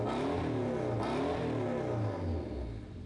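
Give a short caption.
Porsche 718 Boxster engine through a Fi Exhaust valved catback muffler and catless downpipe, revved hard again and again while standing.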